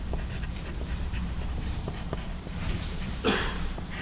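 Pencil writing on paper, its strokes scratching faintly over a steady low hum, with a short rush of noise, most likely a breath, about three and a half seconds in.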